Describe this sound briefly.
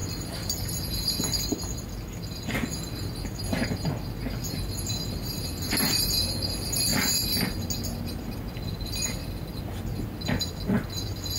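A poodle nosing and pushing a clam-shell treat toy across carpet, with the toys and treats inside it.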